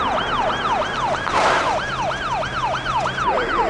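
Emergency vehicle siren in rapid yelp mode, its pitch sweeping over and over, about three sweeps a second. A brief rush of noise cuts in about one and a half seconds in.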